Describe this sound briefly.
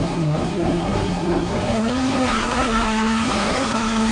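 Lada 2107 competition car's four-cylinder engine heard from inside the cockpit, running hard at high revs. Its pitch falls and climbs again several times as the driver changes gear and lifts off.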